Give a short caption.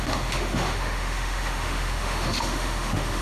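Garbage truck engine running at a steady low idle.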